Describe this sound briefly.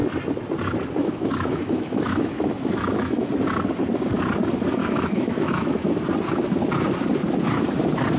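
Trotting horses pulling sulkies in a harness race.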